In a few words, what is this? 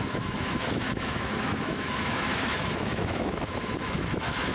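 amusement ride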